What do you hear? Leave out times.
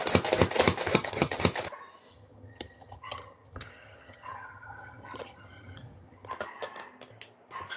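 Manual hand chopper working a load of onion.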